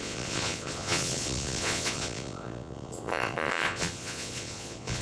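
Kitchenware clattering: dishes and utensils being handled, with a short burst of loud clinks and knocks a little past halfway and a couple of lighter knocks near the end, over a steady low hum.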